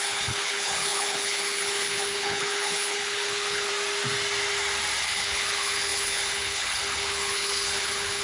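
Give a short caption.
Handheld electric carving tool running with a steady whine, its bit grinding into a carved wooden relief panel.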